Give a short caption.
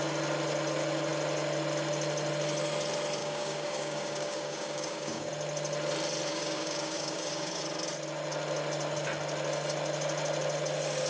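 JET JWL-1443 wood lathe running with a steady motor whine while a steel turning tool cuts into the spinning silverberry blank, giving a constant scraping hiss.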